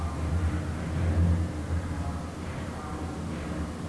R. Conde da Praia da Vitória, Angra do Heroísmo, Portugal - Seismological station
Seismological station, the sound of the wind on the terrace of the building activating the vibration of a metal surface, and some pidgeons.